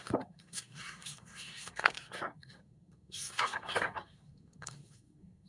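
Paper rustling and flapping as a large picture book is handled, opened and its pages turned, in several noisy bursts with a few sharp clicks.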